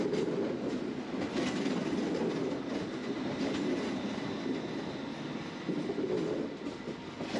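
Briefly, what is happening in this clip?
Avanti West Coast train rolling slowly along the platform: a steady low rumble.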